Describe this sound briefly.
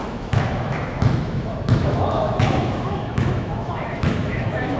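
Basketball bouncing on a hard indoor court under players' voices and calls, ringing in a large gym hall.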